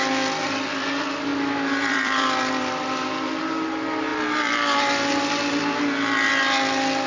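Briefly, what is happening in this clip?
Lamborghini Huracán GT3 race cars' 5.2-litre V10 engines at racing speed, loud, their pitch rising and falling as they accelerate and lift.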